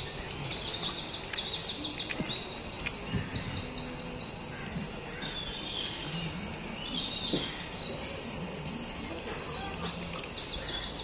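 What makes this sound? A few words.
knife, bird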